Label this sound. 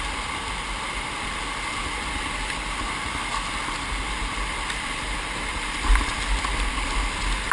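river rapids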